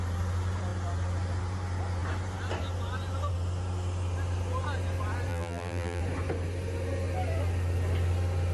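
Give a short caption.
Indistinct voices over a steady low rumble.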